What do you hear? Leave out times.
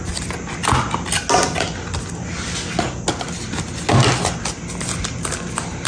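Hands tearing open a McDonald's promo pack of Pokémon trading cards and handling the cards: scattered paper rustles, tearing and small card clicks.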